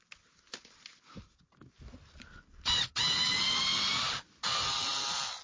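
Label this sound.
power drill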